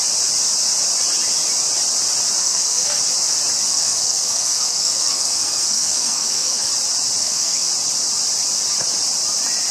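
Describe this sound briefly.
Loud, steady, high-pitched drone of a summer insect chorus, unbroken throughout.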